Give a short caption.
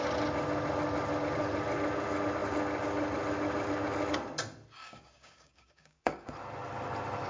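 Scheppach DP18 Vario benchtop drill press motor switching on and running with a steady hum.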